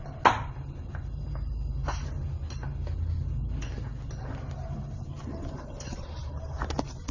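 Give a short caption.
A spoon clinking and scraping against a bowl while stirring a dry, crumbly mawa-and-sugar filling.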